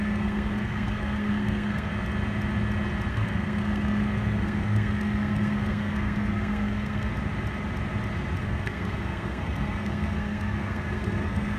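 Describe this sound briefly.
Steady mechanical hum: a low, even drone with a few faint high whines over it, holding the same level throughout.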